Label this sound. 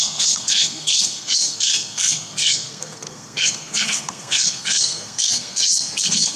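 monkey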